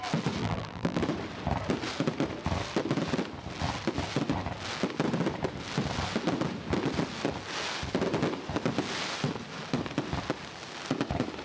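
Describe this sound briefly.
Fireworks display.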